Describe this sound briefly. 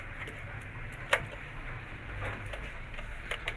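Light clicks and ticks from wires and a small circuit board being handled against a plastic photo beam sensor housing.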